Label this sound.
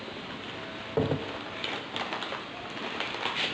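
human voice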